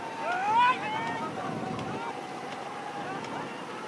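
Racing-boat crew shouting over the rush of river water and wind on the microphone, with one loud shout rising in pitch about a second in.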